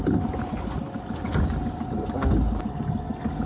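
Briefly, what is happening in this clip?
Small fishing boat's motor running steadily with a held hum, under a scatter of knocks and thumps of rope and gear being handled against the hull.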